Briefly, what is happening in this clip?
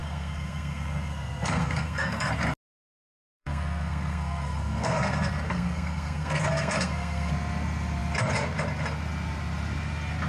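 Daewoo 130W-V wheeled excavator's diesel engine running steadily under load while it digs soil, with sharp clanks and knocks at irregular intervals from the bucket and boom linkage.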